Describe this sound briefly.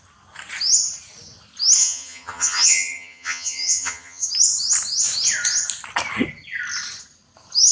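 Birds chirping: a quick, continuous series of short, high notes that slide downward, with a few lower notes mixed in.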